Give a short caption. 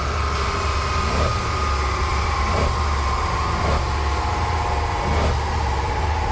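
Supercharged 4.2-litre AJ V8 of a Jaguar XKR under full load on a rolling-road dyno during a power run.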